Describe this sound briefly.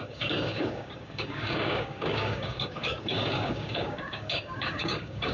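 Caged lovebirds chirping and squawking in short, scattered calls, mixed with light clicks and scuffles.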